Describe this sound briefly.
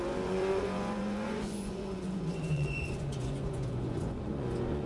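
Datsun 1600 race car's four-cylinder engine heard from inside the cabin at full race pace, revving up through the gears and dropping back again and again as it accelerates out of corners and lifts or brakes into them.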